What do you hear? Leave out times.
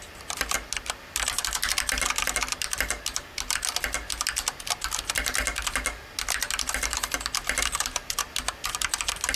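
Continuous fast typing on an IQUNIX F96 mechanical keyboard with Cherry MX Red linear switches and thick PBT KAT-profile keycaps: a dense patter of keystrokes broken by a few short pauses.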